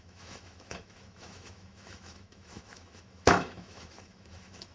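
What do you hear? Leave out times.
Bread dough being worked by hand on a wooden worktop: soft pressing and rubbing, with occasional thumps as the dough is lifted and slapped down.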